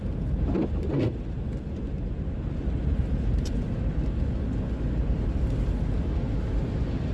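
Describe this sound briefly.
Steady road and tyre noise of a car driving on a wet highway, heard from inside the cabin.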